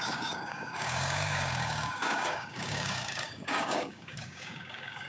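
Powertrac 434 DS tractor's diesel engine running hard under the weight of a mud-loaded trailer, its note rising and falling once about half a second in. There are a few sharp knocks near the middle.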